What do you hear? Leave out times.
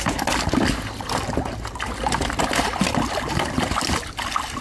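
Shallow muddy water splashing and sloshing in irregular bursts as someone wades and grabs fish by hand.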